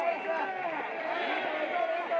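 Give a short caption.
Soft tennis point.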